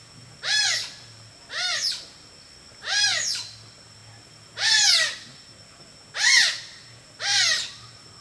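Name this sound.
animal call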